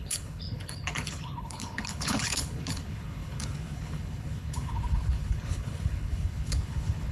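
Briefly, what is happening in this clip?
Scattered light clinks and clicks of a spoon and sea shells against a glass bowl and tabletop as the shellfish are eaten.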